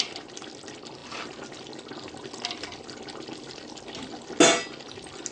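Chicken in masala frying in a pot with a steady sizzle, with a few faint clicks and one sharp knock, the loudest sound, about four and a half seconds in.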